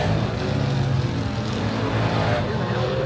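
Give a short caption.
Pure stock dirt-track race cars running at racing speed around the oval, their engines revving up and backing off through the turns. The sound swells several times as cars pass close by.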